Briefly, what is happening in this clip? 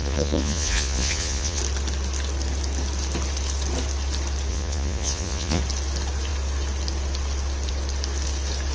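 Slivered almonds and pistachios sizzling gently in ghee in a steel saucepan, roasting on a low flame while a silicone spatula stirs them, with a few light scrapes against the pan. A steady low hum runs underneath.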